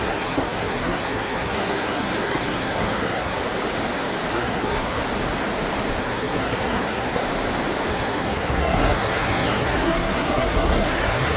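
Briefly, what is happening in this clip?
Water pouring over a low concrete weir and churning in the pool below.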